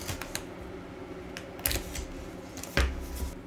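Box cutter slitting the packing tape on a cardboard mailer box: quiet scraping and clicking, with two louder knocks about one and a half and two and a half seconds in.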